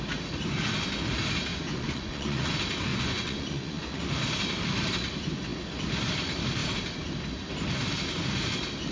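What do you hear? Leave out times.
Freight train of flatcars loaded with wind turbine blades rolling past.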